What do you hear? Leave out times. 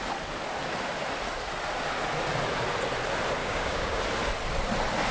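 Water rushing past a sailing catamaran's hulls and churning in its wake, with wind buffeting the microphone.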